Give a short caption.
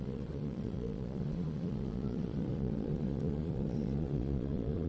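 Automatic car wash machinery running, heard from inside the car: a steady low roar with a hum, growing slightly louder.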